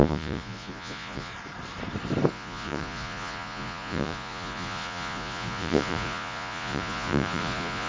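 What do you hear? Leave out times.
John Deere 3650 tractor's six-cylinder turbocharged diesel running steadily under load while ploughing.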